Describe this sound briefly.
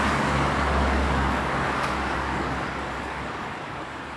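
City road traffic.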